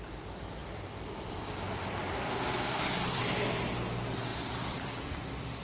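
Highway traffic passing close by: a truck and a bus go past. The tyre and engine noise swells to its loudest about three seconds in, then eases, over a steady low rumble.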